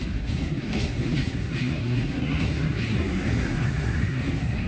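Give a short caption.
Bangladesh Railway intercity passenger train rolling along the platform: a loud, steady rumble, with the sharp clack of the wheels over the rail joints.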